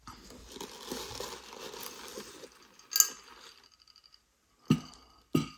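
Crumpled tissue-paper packing rustling and crinkling as a large glass vacuum tube is lifted out of its box. A sharp click follows, then two short knocks near the end, the loudest sounds here.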